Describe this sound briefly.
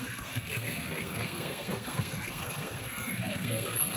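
A column of police motorcycles riding slowly past, their engines a low steady rumble, with faint voices from the onlookers.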